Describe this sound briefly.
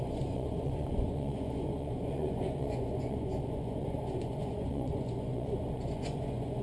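Diesel railcar engine idling while the train stands at a station, heard from inside the carriage as a steady low rumble.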